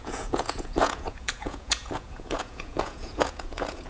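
A person chewing a mouthful of green mango salad with salted cà xỉu (lingula), a quick, irregular run of small crunches and clicks.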